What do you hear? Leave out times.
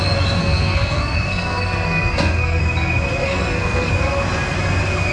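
Zamperla Disk'O Coaster ride's spinning disc rolling along its curved steel track: steady high-pitched wheel squeal over a low rumble.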